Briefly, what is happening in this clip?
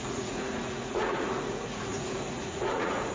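Markem rotary golf ball pad printer running.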